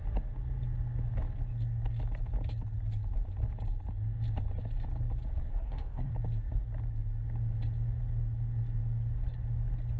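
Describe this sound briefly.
Four-wheel-drive vehicle's engine running steadily in a low gear as it drives slowly over a rough, dry gravel track, with frequent light clicks and rattles throughout.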